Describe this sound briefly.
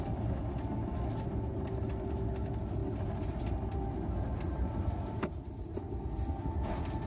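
Cabin noise of an Airbus A330 rolling out on the runway after landing: a steady low rumble from the wheels and engines.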